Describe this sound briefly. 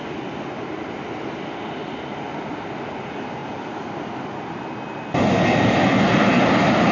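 Airplane engine noise: a steady, fairly quiet engine noise.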